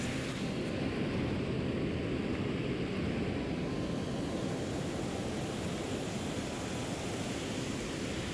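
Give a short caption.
Water rushing steadily over a small weir waterfall and through the stream.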